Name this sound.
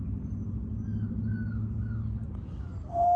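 whistle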